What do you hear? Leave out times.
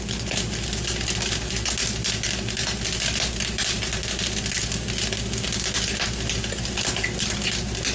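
Crab fried rice sizzling in a non-stick wok while a wooden spatula and a metal spoon stir and scrape it, with many quick clicks and knocks of the utensils against the pan.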